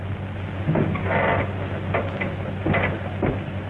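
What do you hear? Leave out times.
A few irregular knocks and clicks.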